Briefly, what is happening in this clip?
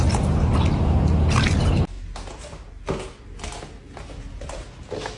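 Light drips and small splashes of a cat pawing at a shallow puddle, over steady outdoor background noise.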